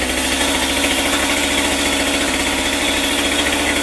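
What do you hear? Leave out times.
Two-stroke chainsaw engine idling steadily.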